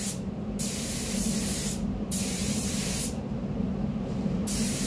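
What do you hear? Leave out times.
Gravity-feed paint spray gun hissing as compressed air atomises paint onto a bumper, in bursts that stop each time the trigger is let off, about a dozen times. A steady low hum runs under it.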